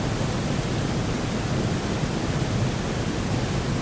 Seven Lakes Dr, Tuxedo, NY, USA - Water Over The Rocks
Water running under an overpass into Lake Skannatati, Harriman State Park. The water runs from right to left over a series of rocks, the source of the water being Lake Askoti.
[Tascam DR-100mkiii & Primo EM-272 omni mics]